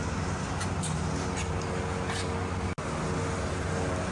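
Steady low mechanical hum with a few steady tones in it, with a few faint knife strokes on a plastic cutting board in the first half. The sound drops out for an instant about three seconds in.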